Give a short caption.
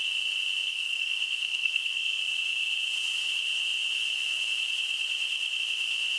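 Intruder alarm sounder holding one continuous high-pitched tone with a fast warble, over the hiss of security fog generators discharging fog.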